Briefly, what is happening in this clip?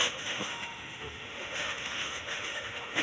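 Shallow pond water sloshing and splashing as a plastic bag is dipped and swished through it to release koi fry.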